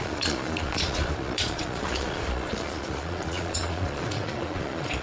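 People eating bean-sprout bulgogi: wet chewing and mouth sounds with a few sharp clicks of chopsticks against bowls and dishes, most of them in the first two seconds.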